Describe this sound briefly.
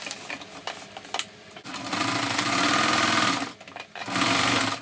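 Domestic electric sewing machine stitching through layered fabric and batting in short bursts.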